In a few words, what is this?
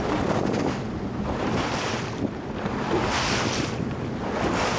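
wind and waves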